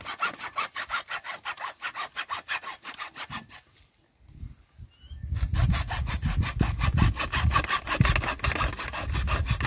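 Hacksaw cutting through HDPE plastic pipe in rapid, even strokes. It pauses for about a second and a half around three seconds in, then saws on.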